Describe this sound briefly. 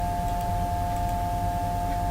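Steady electrical whine made of two close high tones over a low background hum, with a few faint clicks from a computer mouse.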